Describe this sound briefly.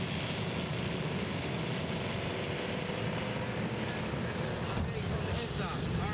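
Many dirt bike engines running and revving together under a dense, steady rumble.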